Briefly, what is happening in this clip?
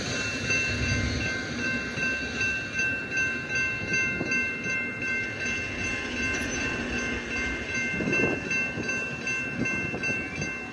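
A railroad crossing bell rings steadily, its strikes evenly spaced, over the low rumble of a Union Pacific train that is fading away.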